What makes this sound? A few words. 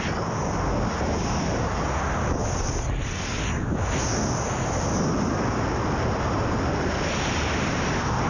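wind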